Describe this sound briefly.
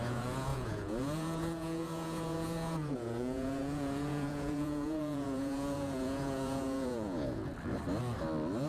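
1996 Kawasaki KDX 125 two-stroke dirt bike engine revving up and dropping back again and again as it is ridden through the corners and climbs of a motocross track.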